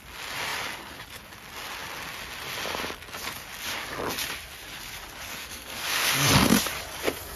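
Rubber-gloved hands squishing and sloshing wet, foamy Ajax cleanser paste in a glass bowl: a run of soft wet swishes, with a louder, fuller squelch about six and a half seconds in.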